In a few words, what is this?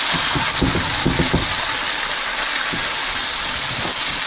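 frying fish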